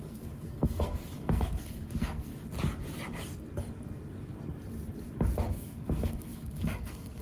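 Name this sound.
knife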